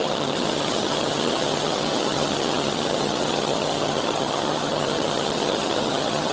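Water pouring over a dam spillway: a steady, even rush with no let-up.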